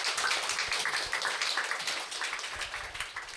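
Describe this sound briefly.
Audience applauding.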